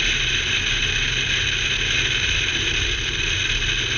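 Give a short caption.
Car driving steadily along at speed: engine and tyre noise heard by a camera mounted on the outside of the car's body, with wind on the microphone.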